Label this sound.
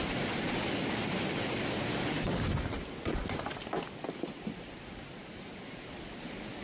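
gunpowder blast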